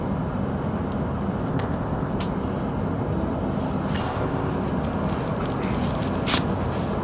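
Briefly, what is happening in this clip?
Cabin noise of an E7 series Shinkansen pulling out of a station and gathering speed.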